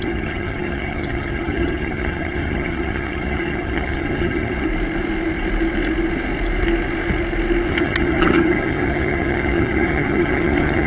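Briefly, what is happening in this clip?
Bicycle rolling along a paved road.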